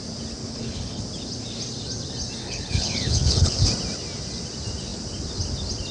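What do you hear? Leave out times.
Outdoor ambience: a steady high-pitched insect drone with short bird chirps now and then, broken by low rumbling bursts several times.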